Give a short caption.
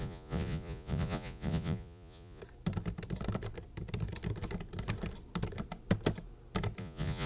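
Fast, continuous typing on a low-profile Logitech computer keyboard: a dense clatter of key presses from both hands hitting random keys, with a few brief pauses.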